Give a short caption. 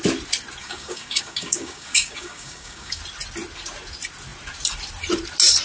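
Close-miked eating sounds: wet lip smacks, mouth clicks and chewing from eating cocoyam fufu with slimy ogbono soup by hand.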